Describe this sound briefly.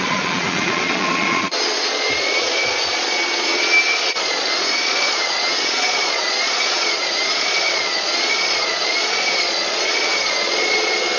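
Electric three-disc floor polisher with felt buffing pads, buffing a waxed marble floor.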